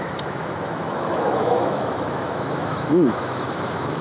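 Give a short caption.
Passing road traffic.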